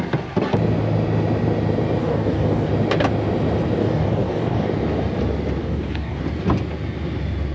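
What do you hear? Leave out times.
Engine of a Tracker off-road utility vehicle running.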